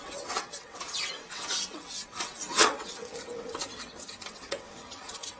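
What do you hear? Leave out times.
Irregular metallic clicks and clinks as a metal hook tool knocks and scrapes against the porcelain inside a toilet's trap and the coffee spoon lodged there.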